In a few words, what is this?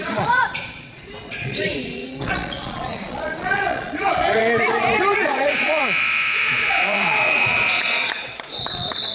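buzzer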